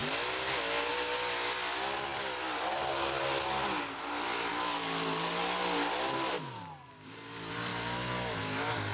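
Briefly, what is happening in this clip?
Monster truck engines revving hard, their pitch climbing and falling as the throttle opens and closes.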